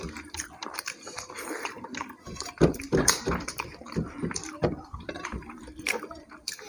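Several people eating rice and fish curry with their hands: wet chewing and lip smacks, with fingers squishing and mixing rice on the plates. Irregular short clicks throughout, loudest about three seconds in.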